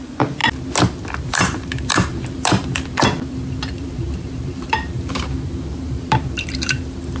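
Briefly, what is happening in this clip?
Slime being stirred and squished by hand and with a plastic spatula.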